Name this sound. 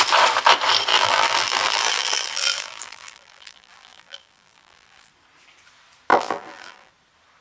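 ice cubes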